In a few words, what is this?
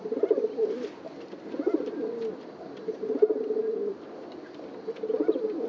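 bird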